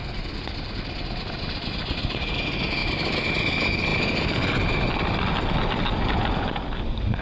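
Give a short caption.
Modified Accucraft Ruby live-steam garden-railway locomotive running past with its train of log cars.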